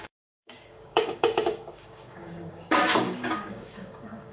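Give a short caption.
Wooden spatula stirring and scraping in a frying pan of noodles, minced meat and tomato sauce, with irregular knocks and clatter of utensils and containers against the pan and counter.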